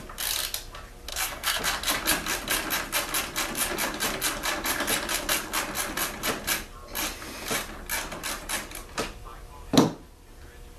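Rapid, even clicking from a hand tool working a fastener on a small two-stroke generator during disassembly, about five clicks a second for several seconds, then slower clicks and a single loud knock near the end as something is set down on the wooden bench.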